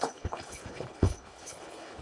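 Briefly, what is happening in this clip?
Irregular knocks, scrapes and rustles of someone moving about and handling things in an old wooden house. They come in two busy stretches.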